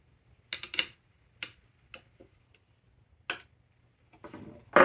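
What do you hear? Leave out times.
Irregular metal clicks, clinks and light scrapes of the steel and cast-iron parts of a Stanley No. 5 hand plane being reassembled and adjusted with a screwdriver.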